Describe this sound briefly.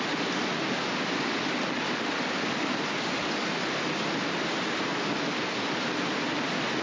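Torrential rain pouring down in a steady, unbroken rush.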